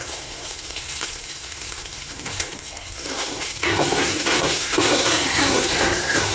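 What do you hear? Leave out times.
Fried rice sizzling in a nonstick frying pan while a wooden spatula stirs and scrapes it.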